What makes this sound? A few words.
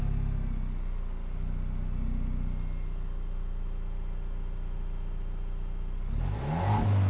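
car exhaust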